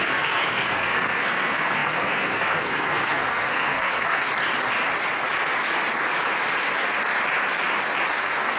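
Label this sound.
applause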